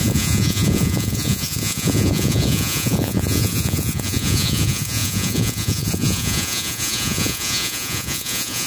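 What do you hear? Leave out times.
Stick (shielded metal arc) welding: the arc crackles and hisses steadily as the electrode burns, with a low, uneven rumble underneath.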